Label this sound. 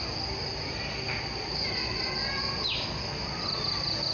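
insect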